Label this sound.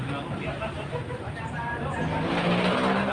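vehicle engine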